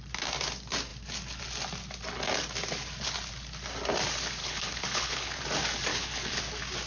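Black plastic stretch wrap being pulled and torn off by hand, crinkling in irregular rustles with sharp crackles every second or two.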